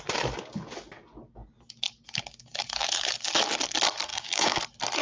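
Foil wrapper of a Bowman baseball card pack being torn open and crinkled by hand: a run of crackling rustles that get busier and louder in the second half.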